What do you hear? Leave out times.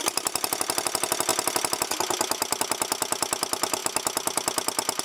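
1967 Sears Suburban 10 garden tractor's 10 hp engine, cold start.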